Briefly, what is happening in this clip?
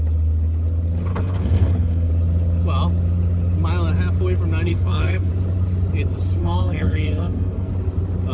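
Jeep engine running with a steady low drone heard inside the cab.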